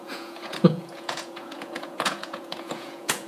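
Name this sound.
cat claws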